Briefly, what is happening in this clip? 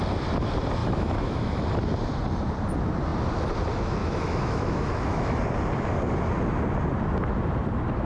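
Steady road and tyre noise of a vehicle travelling at freeway speed, with traffic running alongside.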